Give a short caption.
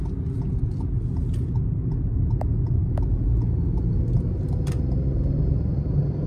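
In-cabin drive noise of a 2021 Ford Bronco Sport Big Bend: a steady low rumble of road and tyre noise mixed with the engine.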